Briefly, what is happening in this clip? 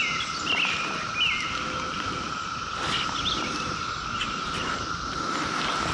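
Outdoor ambience of small birds chirping and singing over a steady, unbroken high insect drone.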